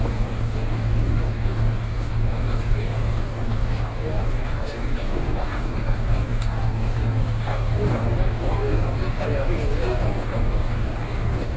In the station platform, Zoom H4n + Soundman OKM II
台北市 (Taipei City), 中華民國, 15 January 2014, 08:41